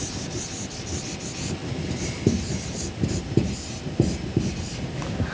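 Felt-tip marker writing on a whiteboard: faint rubbing strokes and short taps of the tip, more of them in the second half.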